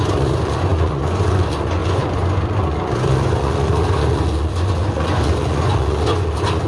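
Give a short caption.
Farmi CH 160F twin-blade disc wood chipper, driven off the PTO of a minitractor's Lombardini three-cylinder diesel, running steadily while it chips branches. The engine drone carries on underneath.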